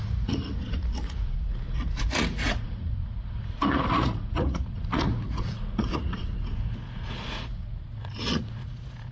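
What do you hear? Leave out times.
A screwdriver scraping and prodding at the rusted underbody metal of a 1987 Opel Kadett Caravan, probing the rotten sill and floor.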